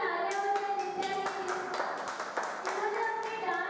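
Hand clapping, many sharp claps through the whole stretch, over a voice singing long held notes.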